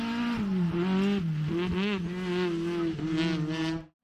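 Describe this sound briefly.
Rally cars at speed on a gravel special stage, in four short segments cut apart abruptly: each engine revs hard, its pitch climbing and dipping repeatedly as the driver accelerates and lifts through gear changes, with tyre noise on the loose surface.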